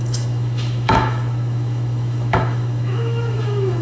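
Two sharp knocks about a second and a half apart from a frying pan being handled as dough is patted into it, over a steady low hum.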